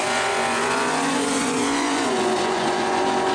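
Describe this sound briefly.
Two drag-racing cars launching side by side at full throttle and accelerating down the strip.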